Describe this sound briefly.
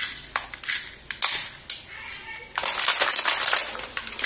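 Clear plastic blister packaging crinkling and crackling as small toy vehicles are pried out of it by hand, in several bursts with short pauses between them.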